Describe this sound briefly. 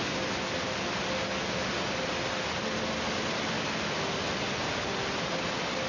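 Waterfall pouring over rock ledges: a steady, even rush of falling water.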